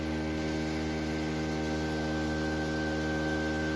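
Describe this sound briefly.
Small boat's motor running at a steady speed, its hum holding one unchanging pitch throughout.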